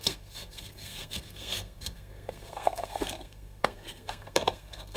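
Hard plastic rubbing and scraping as a vacuum cleaner floor nozzle is forced onto its wand, with a few sharp knocks in the second half as it is pushed home.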